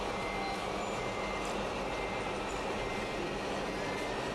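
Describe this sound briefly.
Steady mechanical din of radio-controlled scale construction models at work, a model excavator and model trucks, with short high beeps now and then like a reversing alarm.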